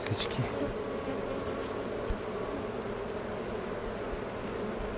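Honeybees buzzing in a steady hum around an opened hive while its frames are being inspected.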